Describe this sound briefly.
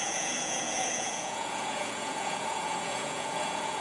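Vertical lathe turning the outside of a cast iron pulley blank: the machine runs steadily, with the cutting tool's high, steady whine over a mechanical drone.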